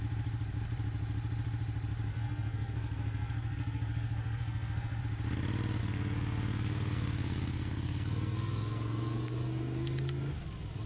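Ride noise from an e-bike in motion: a steady low hum with rumble, which changes about halfway through to a hum that slowly rises in pitch, with a short dip near the end.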